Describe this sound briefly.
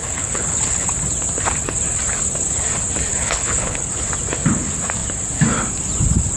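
Insects chirring in one steady high-pitched drone.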